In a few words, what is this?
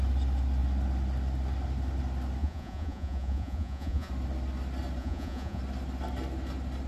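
truck engine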